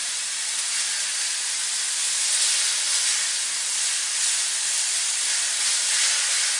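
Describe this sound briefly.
Cube steaks sizzling steadily on a hot flat-top griddle as butter is spread over them with a knife.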